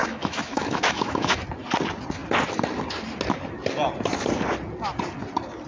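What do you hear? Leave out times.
Doubles tennis on a clay court: sharp, irregular hits of racket on ball and ball bounces.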